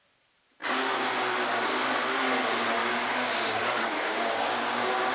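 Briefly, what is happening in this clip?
Electric RC speedboat motor and propeller running at full throttle with a steady whirr.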